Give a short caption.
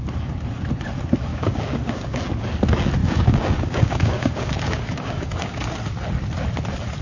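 Hoofbeats of a ridden horse moving quickly over loose dirt: a fast, steady run of dull thuds.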